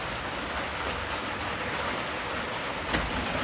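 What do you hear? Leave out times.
Steady rain falling on a garden and the house, a continuous patter with scattered sharper drip ticks.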